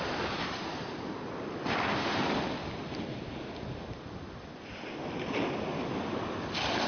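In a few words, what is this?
ocean waves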